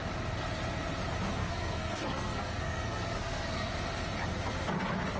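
Caterpillar hydraulic excavator's diesel engine running steadily as the machine digs through debris, with two knocks about two and five seconds in, the second the loudest.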